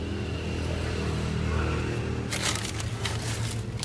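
Dragon fruit stem cuttings being handled and shifted against each other, their waxy, spined stems scraping and crackling in a dense run of rustles from about halfway through. A steady low hum runs underneath.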